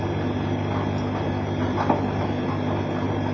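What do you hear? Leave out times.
Arçelik front-loading washing machine running in its wash phase: a steady motor hum with small clicks and knocks from the tumbling drum.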